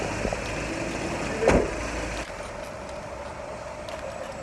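A van's engine running close by, with a single loud slam a little under two seconds in as the van's sliding door is shut; the low engine rumble then drops away as the van pulls off, leaving a steadier, quieter street hum.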